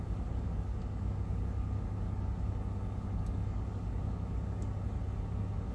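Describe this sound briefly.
Steady low drone of a truck's engine and road noise heard inside the cab while driving.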